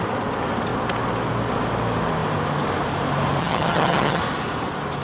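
Street traffic: motor vehicles running by with a steady engine hum and tyre noise, one passing closer and louder about three and a half seconds in.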